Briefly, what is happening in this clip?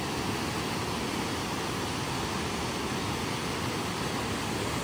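Steady rush of falling water from tiered waterfall cascades, a dense, even wash of noise that steps abruptly in level and tone a few times.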